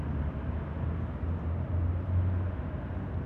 new highway tunnel, Istanbul
new highway tunnel that runs several km long. Muharrem convinced the guard to let us walk in 100m